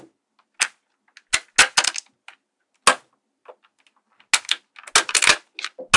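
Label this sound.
magnetic balls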